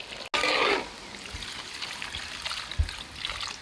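Spice mix in liquid poured from a steel bowl into a wide kadai of potatoes and peas over a wood fire: a loud splash about half a second in, then a quieter steady pour.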